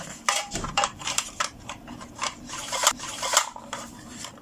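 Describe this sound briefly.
Small plastic toy cake slices handled and set down on plastic play plates.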